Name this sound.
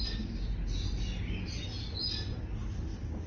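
hamster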